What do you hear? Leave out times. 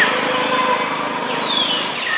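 Outdoor ambience.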